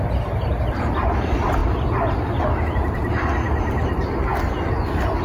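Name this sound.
beagle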